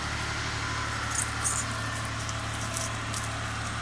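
Steady low machine hum, with a few brief light jingles about one and a half seconds in and again around three seconds in.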